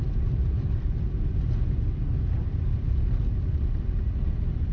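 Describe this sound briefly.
Steady low rumble of a car driving on a snow-covered road, heard inside the cabin: tyre and road noise with the engine running.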